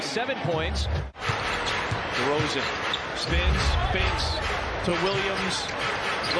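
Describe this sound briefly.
A basketball being dribbled on a hardwood court, under TV play-by-play commentary.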